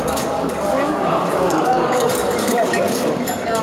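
Indistinct chatter of many people talking at once, with a few light clinks.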